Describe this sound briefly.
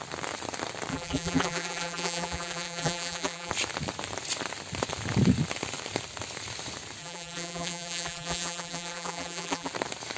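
Rain pattering steadily on leaves and wet ground, a dense run of small drop ticks. A few dull low thumps stand out.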